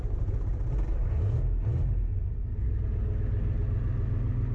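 Ford IDI diesel pickup engine running with a fast clatter, which eases about halfway through as it settles into a steady idle.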